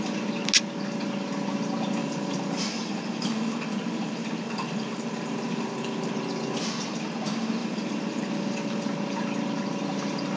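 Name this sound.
room tone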